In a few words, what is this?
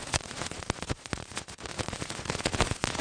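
static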